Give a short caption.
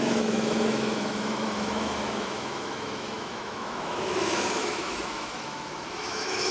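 Cars, Porsche 911s among them, driving past one after another, each engine growing louder and fading as it goes by.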